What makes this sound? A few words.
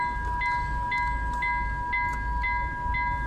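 level crossing bell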